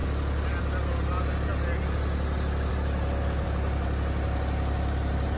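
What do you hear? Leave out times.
John Deere 5405 tractor's diesel engine running steadily, heard from the driver's seat.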